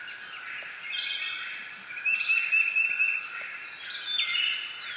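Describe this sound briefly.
Budgerigars chirping and warbling.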